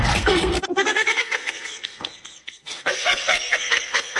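Laughter: quick repeated bursts of snickering, with wavering high-pitched squeals.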